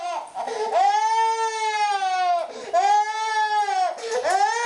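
A one-year-old girl crying hard in long, high wails, about three in a row with short gasping breaths between them, from the pain of her vaccination shots.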